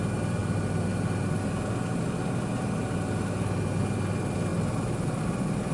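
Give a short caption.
Miele W1 front-loading washing machine running steadily mid-programme: an even motor hum with a few thin, steady whine tones over a wash of noise.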